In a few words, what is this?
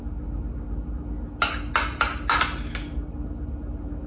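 spoon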